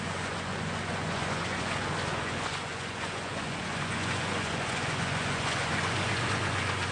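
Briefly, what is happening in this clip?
Four-wheel-drive engine running under load as the vehicle crawls through a muddy boghole, with a few sharp knocks along the way.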